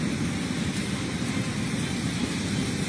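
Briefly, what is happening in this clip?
Heavy rainstorm: a steady, low rumbling wash of pouring rain and wind that does not let up.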